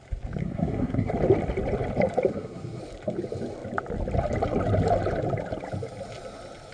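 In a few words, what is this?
scuba bubbles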